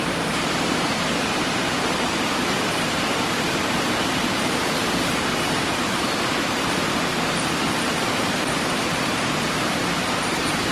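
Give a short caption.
Tokyo Metro 02 series subway train standing at an underground platform, with a steady rushing hum from the train and station.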